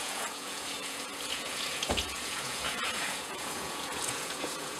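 Handheld shower head running in a bathtub, a steady hiss of spraying water, with a dull knock about two seconds in.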